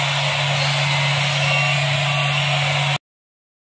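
Steady low hum with an even hiss of room background noise, which cuts off abruptly to complete silence a little after three seconds in.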